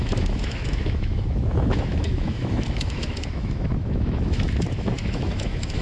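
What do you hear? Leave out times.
Wind buffeting a handlebar-mounted action camera's microphone on a fast mountain-bike descent, a steady heavy rumble. Over it run frequent sharp clicks and rattles of the tyres on loose gravel and the bike jolting over the trail's bumps.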